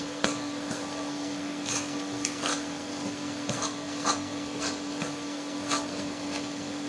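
A spoon stirring flour into yeast water in a bowl to mix a dough, clicking and scraping against the bowl in irregular strokes about every half second.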